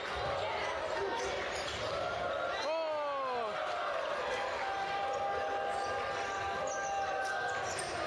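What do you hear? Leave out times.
Basketball game on a hardwood gym court: the ball bouncing on the floor amid players' and bench voices and shouts.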